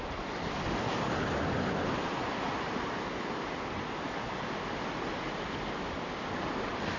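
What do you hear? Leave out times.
Gulf of Mexico surf washing up a shallow sand beach.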